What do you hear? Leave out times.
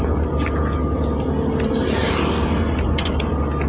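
Steady low drone of a car's engine and tyres on the road, heard from inside the moving car's cabin, with a few faint ticks.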